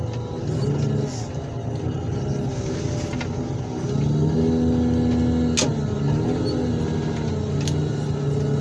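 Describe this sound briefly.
Heavy equipment's engine running under hydraulic load as the boom and attachment are swung and lowered over a scrap car. Its pitch rises and falls with the work, and there are a few sharp metal knocks.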